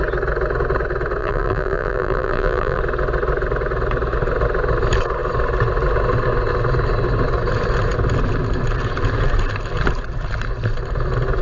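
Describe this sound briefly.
Yamaha DT125 two-stroke single-cylinder dirt bike engine running steadily under way.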